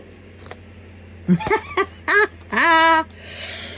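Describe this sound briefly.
Wordless voice sounds.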